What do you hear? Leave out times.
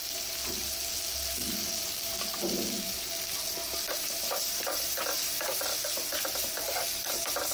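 Raw chicken pieces frying with onions in hot oil, sizzling steadily while a plastic spatula stirs them.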